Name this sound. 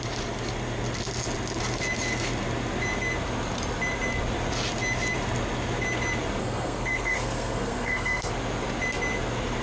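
kitchen timer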